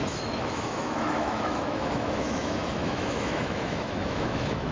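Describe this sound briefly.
Union Pacific double-stack intermodal freight cars rolling past at speed: a steady rumble and rattle of steel wheels clacking over the rails.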